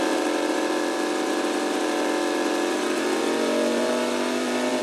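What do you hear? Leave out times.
McCulloch TSIR-5190 prototype radial aircraft engine running steadily on a test stand.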